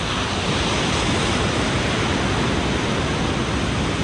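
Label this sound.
surf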